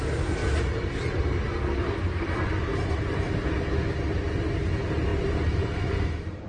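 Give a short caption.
Swiss intercity train running at speed, heard inside its toilet cubicle: a steady low rumble with wheel and running noise.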